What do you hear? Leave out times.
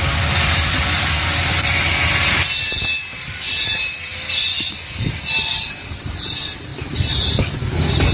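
Machinery running.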